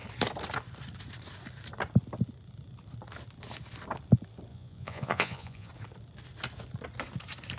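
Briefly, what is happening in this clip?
Paper leaflets being handled inside a plastic Blu-ray case: soft rustling with scattered light clicks and taps.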